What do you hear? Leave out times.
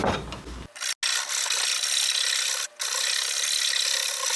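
Metal hand file stroking along a maple guitar neck clamped in a vise.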